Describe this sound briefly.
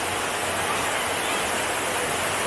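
Shallow rocky river running over small rapids, a steady rush of water.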